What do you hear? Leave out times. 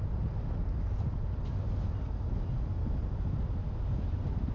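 Steady low rumble of wind buffeting the microphone, mixed with road noise from a moving car.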